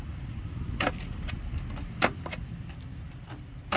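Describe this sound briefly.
Malco fin-straightening comb drawn through the smashed metal fins of an air-conditioner condenser coil, straightening them: a run of sharp metallic clicks and scrapes, about eight, irregularly spaced. A low steady hum runs underneath.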